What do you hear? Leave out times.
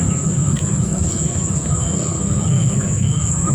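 A steady high-pitched insect drone over the low rush of a fast-flowing flooded river, with a few short chirps here and there.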